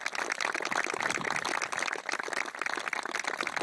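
A small gathering applauding, with a few claps close by standing out sharply from the rest.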